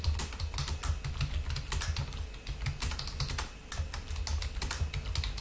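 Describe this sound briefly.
Typing on a computer keyboard: a fast, uneven run of key clicks as a line of text is typed out.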